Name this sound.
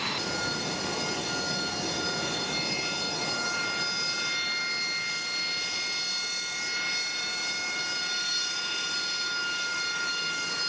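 jet engine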